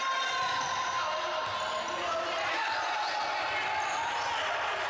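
Futsal game sounds echoing in an indoor sports hall: the ball being kicked and bouncing on the wooden court, under steady shouting from players and spectators.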